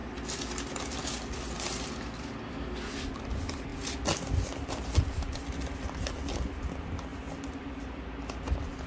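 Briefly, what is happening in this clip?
Thin plastic shopping bag crinkling and rustling as hands open it and rummage inside.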